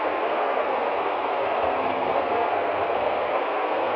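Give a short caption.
River water rushing over rocks below a cascading waterfall: a steady, even rush of water with no breaks.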